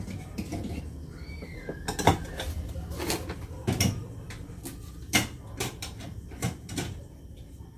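Off-screen kitchenware being handled: irregular clatters and knocks of dishes and utensils, the loudest a sharp knock about two and a half seconds in.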